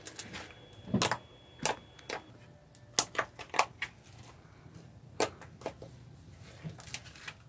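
Slime being kneaded and pressed by hand on a tile floor, giving irregular sticky clicks and pops, the loudest about three seconds in.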